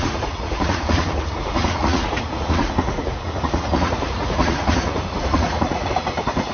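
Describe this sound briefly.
EH500 electric locomotive passing close by.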